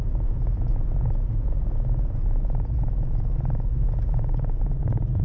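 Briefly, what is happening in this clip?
Inside the cabin of a 2021 Dacia Duster 4x4 with its 1.5-litre Blue dCi 115 diesel, driving on a dirt track: a steady low rumble of engine and all-terrain tyres on gravel.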